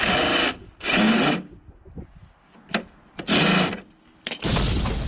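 Cordless impact driver running on the bolts of a snowblower's plastic side cover: three short bursts, then a longer run of about two seconds near the end, backing the bolts out to take the cover off.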